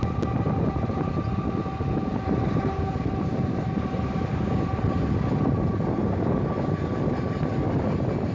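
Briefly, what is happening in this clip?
Diesel freight train passing with its locomotive horn sounding a long, held chord over the rumble of the train.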